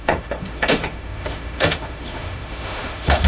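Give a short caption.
Metal hand tool clicking and tapping against the inside of a stripped car door and its window regulator.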